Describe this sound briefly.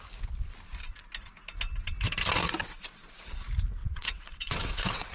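Steel shovels scraping and chopping into dry, stony soil, with irregular clinks of stones and grit.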